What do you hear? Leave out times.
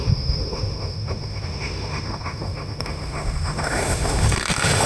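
A dog panting and moving about close by.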